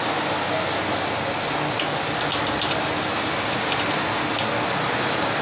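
Coloured pencil scratching on paper in short shading strokes over a steady hiss, with a quick cluster of sharp little clicks about one and a half to two and a half seconds in and a couple more later.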